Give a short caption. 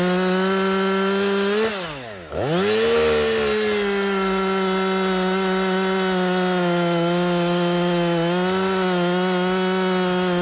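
Husqvarna T540 XP Mark II top-handle chainsaw's two-stroke petrol engine running at full throttle while cutting through a log. The engine note holds steady under load.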